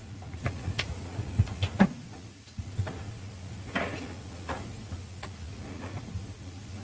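Pen writing on paper on a tabletop close to the microphone: irregular light taps and short scratching strokes, over a steady low electrical hum.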